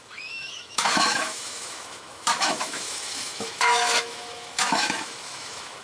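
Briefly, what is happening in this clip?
Okra fry with egg and grated coconut sizzling in a large pot as it is stirred with a long wooden paddle.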